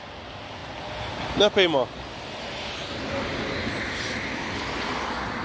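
Road traffic: a passing car's tyre and engine noise, building gradually over a couple of seconds and then holding steady.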